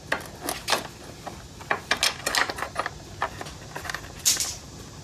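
Irregular small metallic clicks and rattles of a bolt and washer being worked out by hand from a body bracket, the bolt spinning because its welded-in lock nut has broken loose, with a brief louder scrape about four and a half seconds in.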